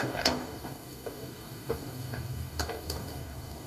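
Light, scattered clicks and taps of a metal utensil against a stainless-steel grinder jar as fried onions are dropped into it, about half a dozen over the few seconds, with a low steady hum underneath.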